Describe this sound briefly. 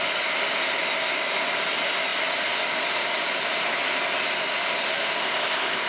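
Twin-die blown film extruder line running: a loud, steady rushing hiss of machinery and moving air, with a high steady whine and lower steady hums over it.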